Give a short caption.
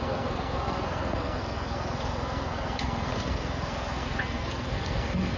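Vehicle engine idling steadily.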